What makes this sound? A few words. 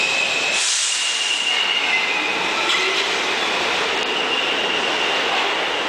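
subway train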